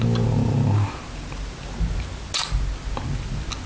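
A man's low, drawn-out vocal sound trailing off within the first second, then a single sharp click or knock about two and a half seconds in, followed by a few faint ticks.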